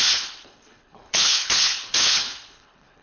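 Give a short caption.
Sharp clacks of practice swords striking in sparring.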